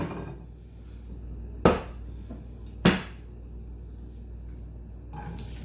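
Three sharp knocks and clinks of cookware around a skillet on a gas stove, then near the end diced onion tipped into the hot skillet and starting to sizzle.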